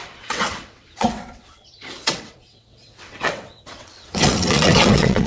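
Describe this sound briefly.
Steel plastering trowel scraping wet cement mortar on a hawk and spreading it onto a wall, a series of short scrapes and knocks.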